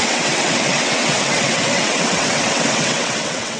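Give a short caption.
Waterfall: water falling and splashing in a loud, steady rush of noise.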